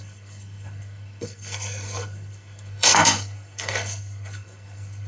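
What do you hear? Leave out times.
Knife sawing through the baked pastry crust of a liver roll on a metal tray: a few rasping strokes.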